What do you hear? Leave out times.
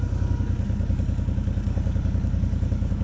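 Can-Am Renegade 800 ATV's V-twin engine idling steadily while the machine stands still.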